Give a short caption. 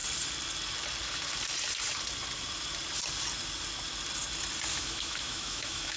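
Water at a rolling boil with spaghetti cooking in a stainless steel saucepan, with scattered light clicks of wooden chopsticks against the pot as the noodles are stirred.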